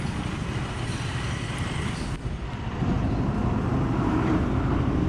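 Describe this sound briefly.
Road traffic on a hairpin bend: the diesel engines of heavy lorries and a bus pulling through the turn, with cars and motorcycles passing.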